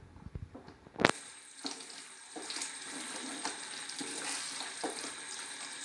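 Thick jackfruit preserve (chakka varatti), cooked down with jaggery and ghee, bubbling and sizzling in a pan while a spoon stirs and scrapes through it. There is a sharp click about a second in, then a steady sizzle with many small pops.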